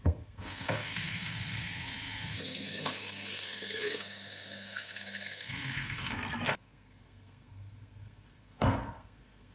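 Kitchen tap running a stream of water into a stainless steel sink for about six seconds, then stopping abruptly. About eight and a half seconds in, a single sharp knock as a glass is set down on a stone benchtop.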